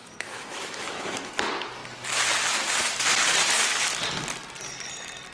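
A utility knife cutting the packing tape on a cardboard box, with a few light clicks, then plastic wrapping rustling and crinkling for a couple of seconds, the loudest sound here.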